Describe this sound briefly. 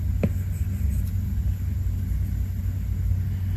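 Apple Pencil 2 tip tapping and stroking on an iPad Pro's glass screen, a few faint taps over a steady low hum.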